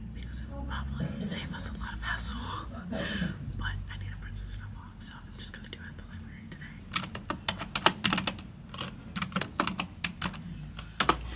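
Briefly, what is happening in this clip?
A woman whispering, with scattered sharp clicks.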